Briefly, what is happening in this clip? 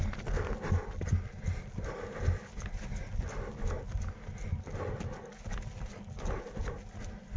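Running footsteps of Salomon Speedcross 4 trail shoes striking a grassy, stony path in a steady rhythm, over a low rumble of wind on the microphone.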